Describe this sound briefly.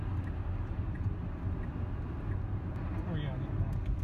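Road and tyre noise inside a moving car's cabin: a steady low rumble.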